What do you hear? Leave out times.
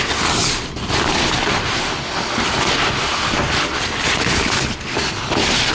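Close-miked rustling of a hairdresser's cloth cutting cape being draped and adjusted around the neck, in repeated soft swells of fabric noise with a few faint clicks.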